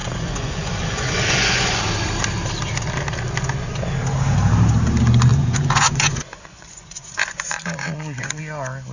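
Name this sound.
car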